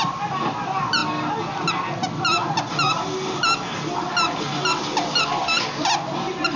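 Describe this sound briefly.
Dog's bunny squeak toy squeaking over and over as the dog bites and squeezes it: dozens of short squeaks at irregular intervals, sometimes in quick runs.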